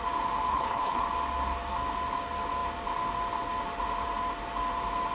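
Morse code (CW) received on an ELAD FDM-S2 software-defined radio tuned to 7.028 MHz in the 40 m amateur band: a tone near 1 kHz keyed rapidly on and off in dots and dashes over band hiss, with a second steady tone, lower in pitch, from another carrier. The title gives the sending station as EA2WX/1.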